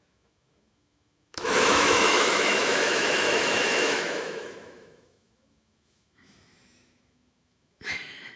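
Handheld hair dryer switched on about one and a half seconds in, blowing loudly for a couple of seconds with a steady motor whine, then switched off and winding down over about a second. About seven and a half seconds in comes a short, sharp burst of breath from the boxer dog.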